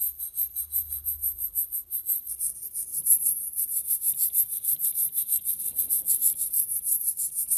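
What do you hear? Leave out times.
Small steel wire brush scrubbing rust off a cast-iron meat grinder body in brisk repeated strokes, a scratchy hiss.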